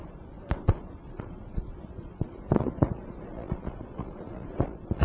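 Scattered sharp clicks, two of them in quick pairs, with a faster cluster near the end, over faint room hiss.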